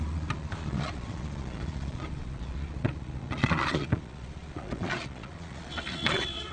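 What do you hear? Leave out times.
Long-handled metal ladle scraping and clanking against a large metal pot in irregular strokes while marinated chicken pieces are stirred. Road traffic runs behind it.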